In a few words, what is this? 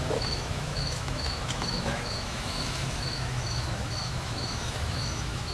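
cricket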